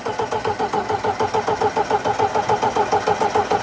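A Lada's starter motor cranking the engine over without letting it fire, an evenly pulsing churn of the compression strokes that grows slightly louder.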